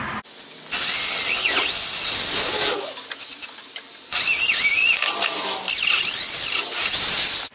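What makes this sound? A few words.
electric drill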